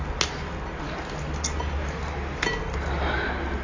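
Soy-marinated raw crab being pried apart by hand: three short, sharp shell cracks about a second apart, over a low steady hum.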